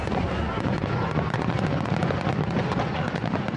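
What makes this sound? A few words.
fireworks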